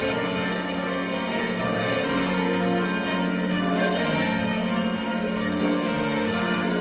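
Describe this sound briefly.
Six church bells being rung down in peal, sounding together in a steady, continuous ringing pattern as the ringers lower them from the up position.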